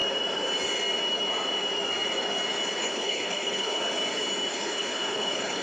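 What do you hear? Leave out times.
New York City subway 2 train creeping slowly along the track, its steel wheels squealing against the rails in one steady high-pitched tone over the running noise of the train.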